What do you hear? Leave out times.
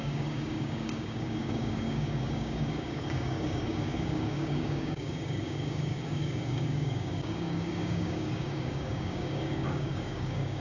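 Steady low rumble of bakery machinery.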